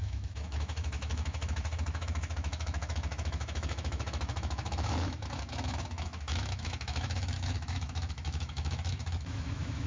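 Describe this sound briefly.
Classic car engine running near idle, a loud, deep, steady exhaust note with fast even pulses.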